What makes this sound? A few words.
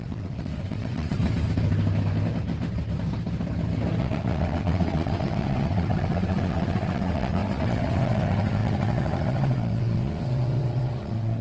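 race car engine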